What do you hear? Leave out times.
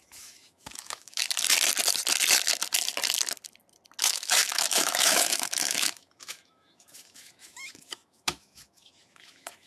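Trading-card pack wrappers being torn open and crinkled by gloved hands, in three loud bursts.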